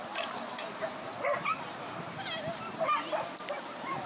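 A dog barking in several short, sharp barks at uneven spacing.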